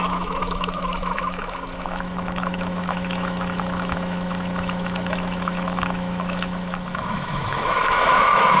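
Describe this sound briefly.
Keurig single-serve coffee maker brewing: a steady low machine hum under the sound of coffee streaming into a glass mug.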